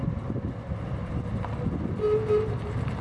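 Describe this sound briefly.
The 318 cubic-inch Mopar small-block V8 of a custom 1940 Plymouth coupe running at low speed with a steady low rumble as the car rolls forward.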